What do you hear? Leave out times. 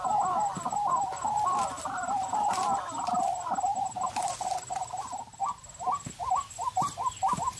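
Recorded rail call played as a bird-trap lure through a small portable speaker.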